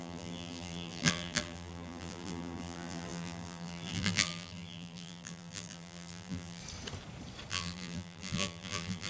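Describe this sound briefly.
Small metal clicks and taps as a spring and bar are fitted by hand into the receiver of a Marlin Model 88 .22 rifle, a test fit of parts taken from a Marlin Model 60. The clicks come scattered and spaced apart.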